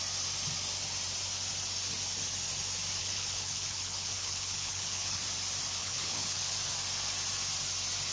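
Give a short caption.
Compressed-air spray gun atomising paint in a continuous high, even hiss as it is swept along a door.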